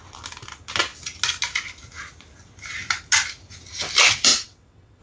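Thin clear plastic clamshell of a Scentsy wax bar crackling and clicking as it is opened and the wax cubes are pried out: a string of irregular sharp clicks, loudest just after four seconds in.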